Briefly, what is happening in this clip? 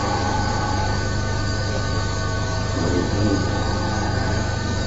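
Steady low electrical hum with a faint buzz.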